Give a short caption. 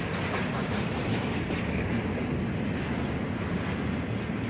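Double-stack intermodal freight train's container well cars rolling past at close range: a steady rumble of steel wheels on rail with clicking over the rail joints.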